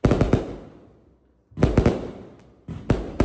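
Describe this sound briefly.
A multi-shot consumer fireworks cake firing.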